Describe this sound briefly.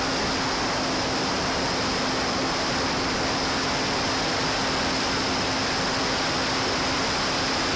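Onboard audio from a J-Power Sky Surfer RC plane in flight: loud, steady wind rush over the small camera's microphone.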